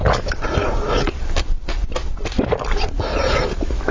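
Close-miked gulping and slurping of water thick with soaked seeds from a glass, a steady run of swallows with many wet mouth clicks.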